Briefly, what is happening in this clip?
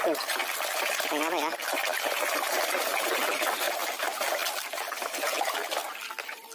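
Water splashing and sloshing hard in a plastic basin as a muddy plastic mask is scrubbed by hand under the water.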